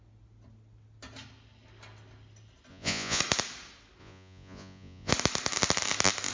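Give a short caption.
Electric welder tack-welding the steel handles of an ammo box.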